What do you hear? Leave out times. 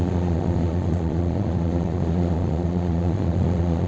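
Steady cab noise of a Scania R500 truck cruising at motorway speed: a constant low engine drone mixed with tyre and road rumble.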